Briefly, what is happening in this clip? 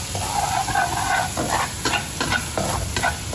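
Minced garlic sizzling in hot lard in a stainless steel wok, stirred with a spatula that scrapes and taps against the pan.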